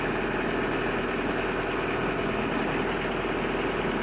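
Vermeer SC60TX stump grinder engine idling steadily at about 1200 rpm.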